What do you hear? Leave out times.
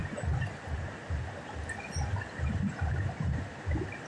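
A fast, muddy river rushing steadily past rocks.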